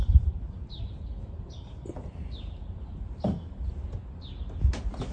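A small bird chirping repeatedly: short, high, falling chirps roughly once every second, over a low rumble.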